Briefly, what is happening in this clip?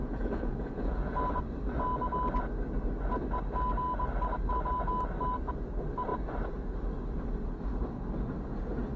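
Freight train's boxcars rolling past at close range, with a steady rumble of steel wheels on the rails.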